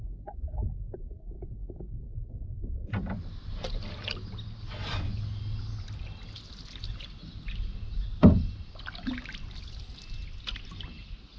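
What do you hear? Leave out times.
Canoe paddling with a wooden paddle: water swishing and dripping, with a few sharp knocks of the paddle against the canoe.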